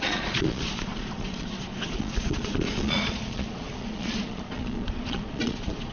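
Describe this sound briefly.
Gloved hands spreading and patting sticky sushi rice onto a nori sheet on a bamboo rolling mat: irregular soft pats and rustles with a few light knocks, over a low steady hum.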